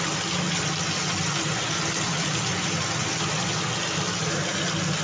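Tomatoes, onions and spices frying in oil in an aluminium kadai: a steady, even sizzle over a constant low hum.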